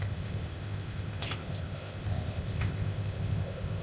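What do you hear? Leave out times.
A crumb-coated pasta snack on a skewer deep-frying in hot oil in a kadhai, the oil sizzling steadily, with a few sharp taps of a metal spatula against the pan. A steady low hum runs underneath.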